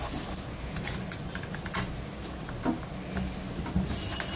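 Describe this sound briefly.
Irregular small clicks and taps of a screwdriver and fingers on the plastic underside of a laptop, as its screws are backed out.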